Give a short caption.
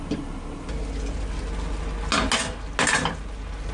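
Tteokbokki sauce simmering quietly in a frying pan, with a few sharp clacks and knocks as pieces of rice cake and other ingredients are dropped in and a utensil touches the pan.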